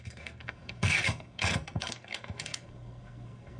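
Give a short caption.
Kitchen handling sounds: sharp clicks and knocks of utensils against dishes and glass.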